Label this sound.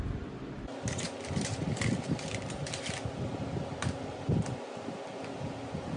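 hose clamps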